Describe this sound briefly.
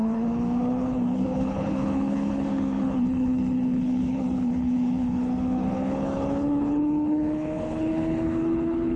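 Supersport motorcycle engine running hard at high revs under the rider, with heavy wind rush.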